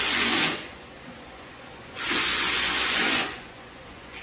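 Power ratchet running in short bursts of about a second, with a hissing whir, as it drives the 8 mm panel bolts back into a generator: one burst ends shortly after the start, a second runs in the middle, and a third begins at the very end.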